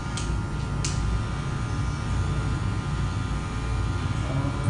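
Electric hair clipper running and cutting short hair at the side of the head with a steady hum, its blade lever set to the closest setting. Two sharp clicks within the first second.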